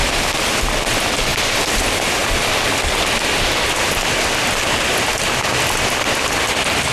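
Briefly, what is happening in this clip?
Steady rain falling, with scattered sharp ticks of individual drops.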